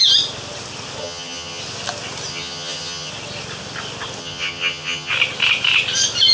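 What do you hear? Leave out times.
Frogs croaking from the reeds in bouts of fast, rapidly pulsed calls.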